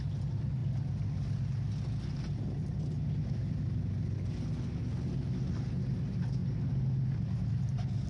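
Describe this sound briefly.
Fishing boat's engine running, a steady low drone.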